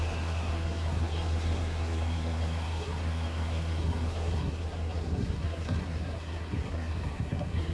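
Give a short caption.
Steady low rumble of road vehicles and traffic around a busy car park, with no single event standing out.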